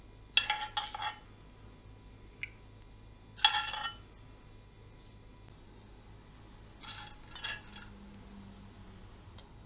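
A metal spoon clinks against cookware about four times, each clink with a short ring, as fried dried hot peppers are lifted from the oil and laid on the plated dish.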